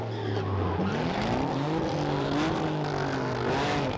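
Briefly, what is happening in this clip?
A car doing sideshow donuts: its engine revs up and down over and over while its tires screech on the pavement.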